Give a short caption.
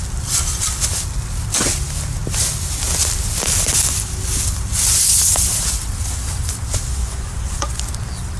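A spade working into soil and turf to dig a planting hole: irregular sharp knocks and scrapes of the blade, spaced unevenly.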